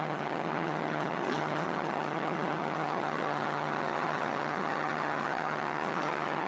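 Scania L113CRB bus's 11-litre six-cylinder diesel engine running steadily under way, a low engine drone over road noise. The lowest note of the drone fades back about two and a half seconds in.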